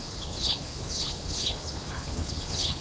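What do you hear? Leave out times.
Indian peafowl calling.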